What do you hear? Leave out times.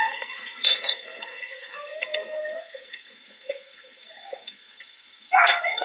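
Chopped onion and grated garlic sizzling as they sauté in vegetable oil in an aluminium pot, with a metal spoon clicking and scraping against the pan as it stirs.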